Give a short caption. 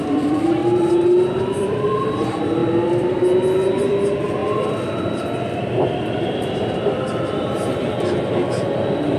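Alstom ONIX 1500 IGBT-VVVF traction system of a C751A metro train, heard from inside the carriage: several whining tones climb in pitch together as the train pulls away and accelerates.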